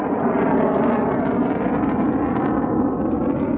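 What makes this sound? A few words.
jet aircraft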